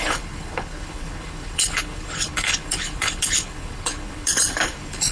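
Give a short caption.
Metal spoon clinking and scraping against small ceramic dishes and a glass mixing bowl as chopped vegetables are scraped into the bowl: irregular clusters of sharp clinks.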